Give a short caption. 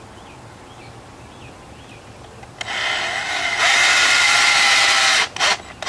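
Cordless drill driving a screw into the motorhome's metal sidewall to mount a door-holder clip.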